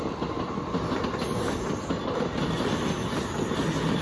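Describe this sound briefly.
Electric commuter trains running on the tracks: a continuous rumble of wheels on rail, with some wheel squeal and clickety-clack.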